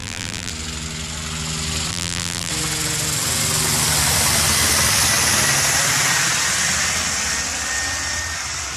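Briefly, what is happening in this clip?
An aircraft passing by.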